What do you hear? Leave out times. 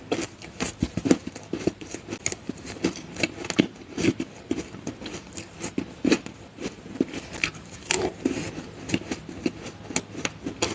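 Close-up crunching and chewing of mouthfuls of purple crushed ice, with a metal spoon scraping into the heap of ice. The crunches come thick and irregular throughout, with louder bites now and then.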